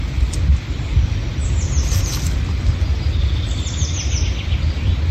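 Woodland songbird singing short phrases of quick, high, falling notes, repeated about every two seconds over a steady low rumble. A couple of faint clicks come about half a second in.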